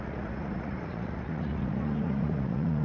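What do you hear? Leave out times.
City ambience: a steady distant hum of traffic.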